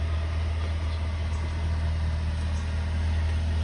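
Steady low mechanical hum, like a motor or engine running at a constant speed, unchanging throughout.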